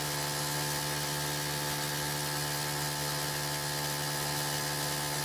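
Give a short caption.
Small electric motor spinning the magnet disc of a homemade coil generator at speed: a steady motor hum with a whine and whirr, running continuously.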